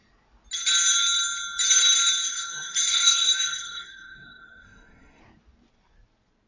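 Altar bell (sanctus bell) rung three times about a second apart, each a bright ringing strike, the last dying away over a couple of seconds. It marks the elevation of the chalice just after the consecration.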